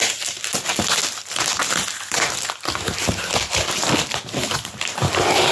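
A cardboard mailer box being pulled open by hand: irregular crinkling, tearing and scraping of the packaging as its flaps are worked loose.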